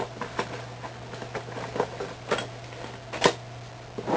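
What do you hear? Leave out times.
Scattered light clicks and taps, irregularly spaced, of small objects being handled at a workbench, over a steady low hum.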